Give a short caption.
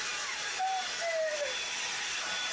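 Revlon One-Step hot-air brush dryer running steadily: a constant rush of blown air with a faint, even motor whine.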